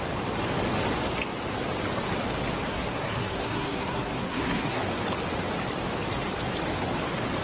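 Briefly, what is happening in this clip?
Shallow mountain creek rushing over rocks and boulders: a steady, even rush of running water.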